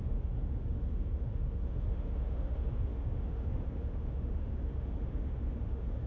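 Peterbilt 579 semi truck's diesel engine running, heard from inside the cab as the truck moves slowly: a steady low rumble with a faint, even hum over it.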